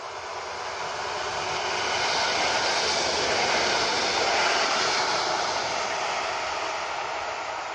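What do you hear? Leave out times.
Koleje Mazowieckie electric multiple unit passing at speed: wheels and running gear on the rails make a steady rushing noise.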